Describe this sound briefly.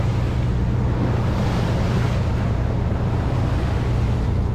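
Fishing boat's engine running steadily under way, a constant low hum, with water rushing along the hull and wind on the microphone.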